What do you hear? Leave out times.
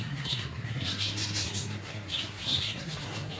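Birds chirping in short, irregular high calls over a steady low hum.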